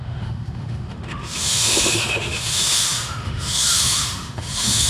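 Angle grinder disc grazing the rubber tread of a turning dually mud-terrain tire. From about one and a half seconds in, it makes a hissing scrape that swells and fades about once a second as the tire's high spot comes round to the disc, the sign that the tire is out of round.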